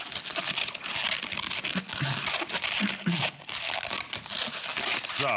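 Hands twisting a long latex modelling balloon into a balloon dog: a dense, irregular run of short rubbery squeaks and rubs as the balloon is twisted and locked.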